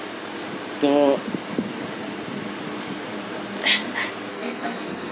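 A single short spoken word about a second in, over steady, even background room noise with a faint hiss.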